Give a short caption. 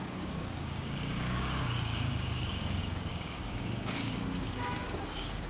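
Street traffic.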